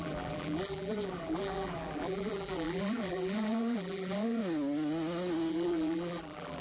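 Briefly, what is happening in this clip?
Honda CR85 two-stroke motocross engine revving hard and dropping off again and again as the rider accelerates, shifts and rolls off through the track's turns.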